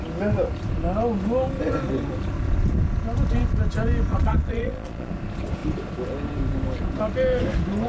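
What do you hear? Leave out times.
A boat engine running with a steady hum, under people talking.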